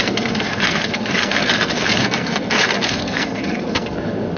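Paper and foil food packaging rustling and crinkling in irregular crackles, busiest just after the start and again near three seconds in.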